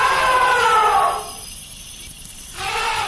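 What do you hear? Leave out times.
Elephant trumpeting: three drawn-out calls that rise and fall in pitch.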